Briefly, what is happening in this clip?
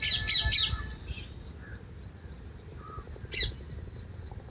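Birds chirping and calling on and off.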